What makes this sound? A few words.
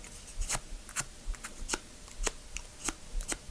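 paper strip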